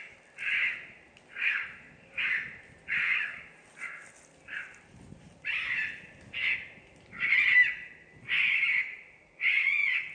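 Raccoon squalls used for coon calling: harsh, rough fight cries repeated about once a second, each well under a second long.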